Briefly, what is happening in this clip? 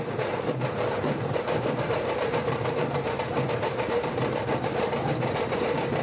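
A street drum troupe playing a fast, unbroken beat on many drums together, loud and dense.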